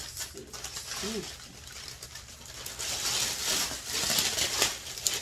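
Clear plastic wrapping bag crinkling and rustling as a handbag is pulled out of it, loudest about three and a half to five seconds in.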